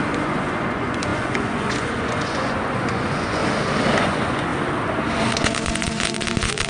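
Weco firework ground fountain hissing steadily as it sprays sparks. From about five seconds in, a rapid run of loud, sharp crackles joins the hiss.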